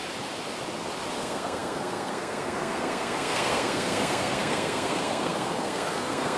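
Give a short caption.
Ocean surf.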